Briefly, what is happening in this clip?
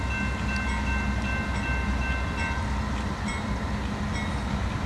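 Low rumble of an approaching CSX freight train.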